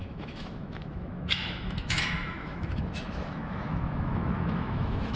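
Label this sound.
hammer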